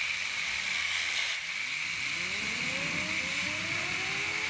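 Compressed-air blow gun hissing loudly as it blasts two fidget spinners. From about two seconds in, a whine climbs steadily in pitch as the spinners speed up.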